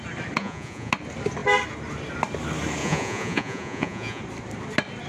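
Butcher's cleaver chopping beef on a wooden log chopping block, sharp knocks roughly one or two a second. A short vehicle horn toot about one and a half seconds in is the loudest sound.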